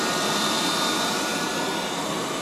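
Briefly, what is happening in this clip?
Liectroux B6009 robot vacuum cleaner running on carpet: the steady whir of its suction motor and brushes, with a faint high whine.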